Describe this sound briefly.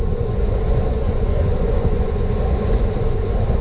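Wind rushing over a GoPro microphone on a bicycle at race speed.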